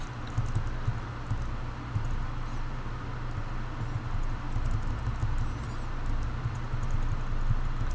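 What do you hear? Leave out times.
Steady low rumble of background noise on the voice-over microphone, with faint scattered clicks.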